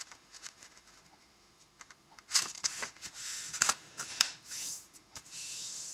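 A sheet of origami paper rustling and crinkling as it is folded in half diagonally and the crease pressed flat with the fingers: a run of short, crisp rustles and clicks starting about two seconds in.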